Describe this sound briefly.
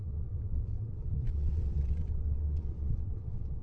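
Steady low rumble of a car driving slowly, heard from inside the cabin, with a few faint ticks.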